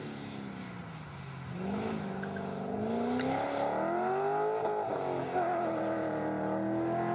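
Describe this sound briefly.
Holden VT SS Commodore's V8 accelerating and backing off again and again, its engine note rising and falling in several surges.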